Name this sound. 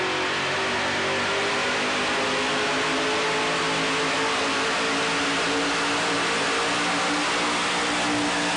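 truck engine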